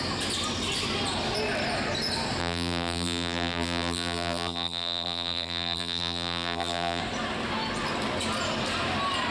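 Basketballs bouncing on a hardwood gym floor during play, mixed with the chatter of players and spectators, echoing in a large hall. A steady high tone sounds from about four and a half seconds in for nearly two seconds.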